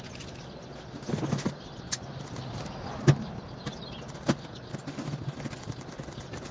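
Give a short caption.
A cardboard box being opened and unpacked: scattered sharp knocks and taps on the cardboard, with rustling as the flaps are folded back and a cardboard packing insert is pulled out.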